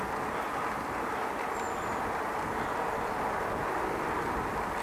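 Steady rush of wind on the microphone and tyre rolling noise from a bicycle being ridden.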